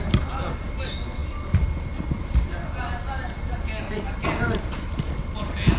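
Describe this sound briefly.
Soccer ball being kicked and players running on artificial turf: a handful of sharp thuds at uneven intervals, over a low steady rumble.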